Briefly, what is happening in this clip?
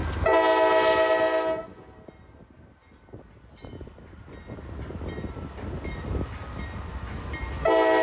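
Norfolk Southern freight train's multi-chime diesel locomotive air horn sounding the grade-crossing signal: long, long, short, long.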